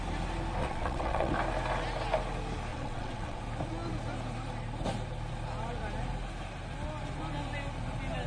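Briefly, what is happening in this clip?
Backhoe loader's diesel engine running steadily with a low hum while its front bucket pushes gravel into potholes.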